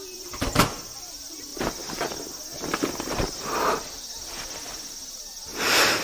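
A boy sniffing a shirt pressed to his face: a few soft clicks and cloth rustles, then two breathy sniffs, the second one longer and louder near the end.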